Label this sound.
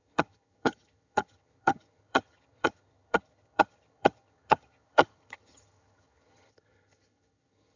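axe chopping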